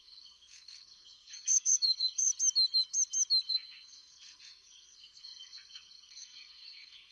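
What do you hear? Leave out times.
Eurasian blue tit singing.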